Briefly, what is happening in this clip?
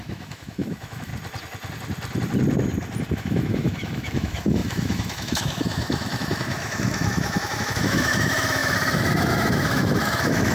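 Motorcycle engine running while the bike is ridden, its note rising and falling at times, with wind buffeting the microphone.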